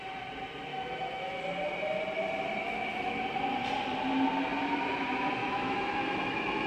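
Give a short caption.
Daejeon Metro Line 1 electric train (set 112) pulling away from the platform and accelerating, its motor whine rising steadily in pitch over running rumble.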